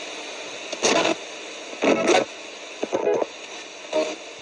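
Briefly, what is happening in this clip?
Ghost box radio sweeping rapidly across stations.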